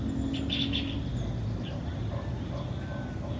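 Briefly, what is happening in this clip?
Small birds chirping.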